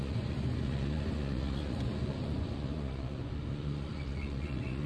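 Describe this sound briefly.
Steady low rumble of a pedestal fan's air blowing on the earphone microphone.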